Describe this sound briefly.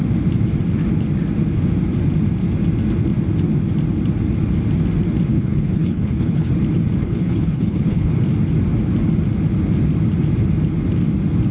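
Cabin noise of a Boeing 737-800 on approach: the steady low rumble of its CFM56 engines and airflow, heard from inside the cabin at a window seat.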